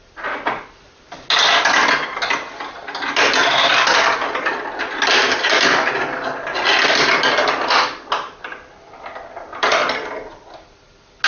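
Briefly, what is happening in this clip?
Clattering and clicking from a Duplo-block marble run: separate sharp knocks and clicks.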